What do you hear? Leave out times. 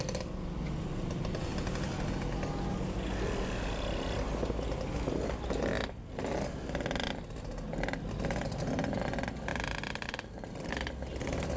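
Several motorcycle engines running at idle close by, among them a two-stroke Yamaha RX King.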